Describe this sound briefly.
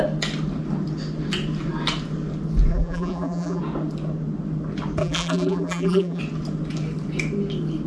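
Loud, messy eating by hand: scattered wet smacks, lip-smacking and clicks of fingers and mouth working food from a foil tray, a few of them louder, over a steady low hum. It opens with the tail end of a laugh.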